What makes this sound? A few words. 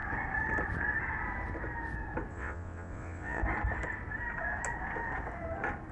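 rooster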